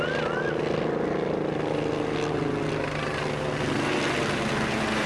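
Helicopter flying low overhead: the fast, even chopping of its main rotor over a steady engine whine, the pitch sinking slightly as it moves across.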